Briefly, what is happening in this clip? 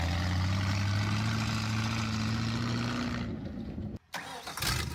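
V8 engines swapped into small vintage tractors, in three short clips. The first runs and is revved.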